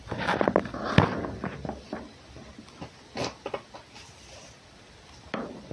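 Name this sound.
straw rustling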